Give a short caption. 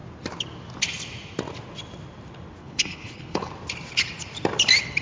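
Tennis rally on a hard court: a string of sharp racket strikes and ball bounces, with sneakers squeaking on the court surface, and no crowd noise.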